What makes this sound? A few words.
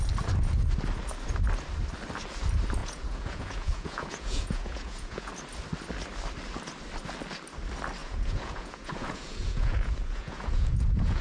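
footsteps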